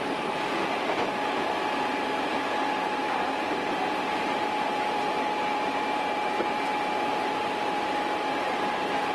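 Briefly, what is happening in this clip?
Hankyu Kyo-train electric train running along the line, heard on board: a steady rolling noise with a steady high whine held throughout.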